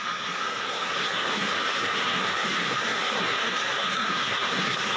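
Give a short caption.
Small stream rushing and splashing over rocks, a steady wash of water.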